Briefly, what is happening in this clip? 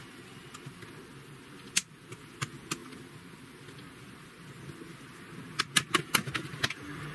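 Scattered light clicks and taps from a laptop and small tools being handled during disassembly.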